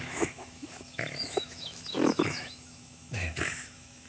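Puppy growling in short bursts, about four, while tugging on a toy in play, the loudest a little after two seconds in.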